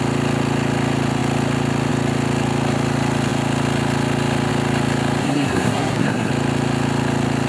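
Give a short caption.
Small portable generator's engine running steadily at constant speed, powering leads clipped into the soil.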